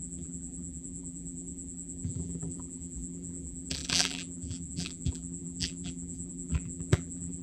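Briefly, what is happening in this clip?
Small steel split rings clicking as they are dropped and set down on a wooden tabletop.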